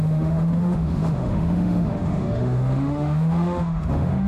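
Demolition derby car engines running loudly, with one revving up, its pitch rising in the second half.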